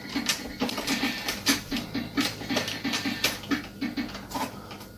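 Rapid, uneven clicking and tapping of a toddler's hands on the plastic keys of a B. Meowsic toy cat keyboard, several taps a second, with hardly any notes sounding.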